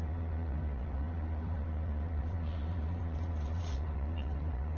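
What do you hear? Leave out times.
Steady low drone of a coach bus on the move, heard inside the cabin: engine and road noise.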